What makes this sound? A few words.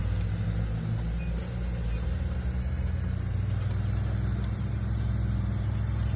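bulldozer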